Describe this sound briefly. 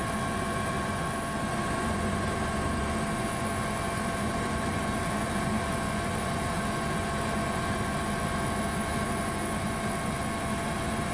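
Helicopter engine and rotor noise picked up on board: a loud, even rush with several steady whining tones over it, unchanging throughout.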